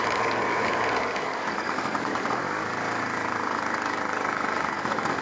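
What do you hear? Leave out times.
1969 Polaris Mustang snowmobile's JLO two-stroke engine running while the sled travels, its pitch rising and falling with speed.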